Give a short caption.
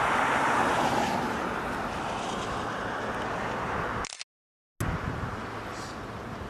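Road traffic passing, the noise swelling and fading as vehicles go by, with abrupt breaks where the recording cuts.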